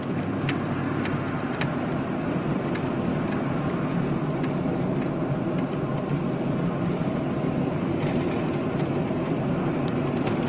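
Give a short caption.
Steady engine hum and tyre rumble heard from inside the cab of a vehicle driving on a snow-covered road, with a few faint clicks.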